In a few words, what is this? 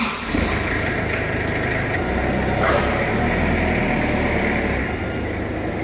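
forklift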